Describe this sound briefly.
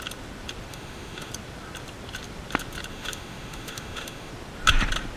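Moyu magnetic skewb turned rapidly through a speed solve, a string of light clicks as its pieces turn.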